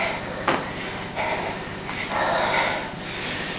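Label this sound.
breathing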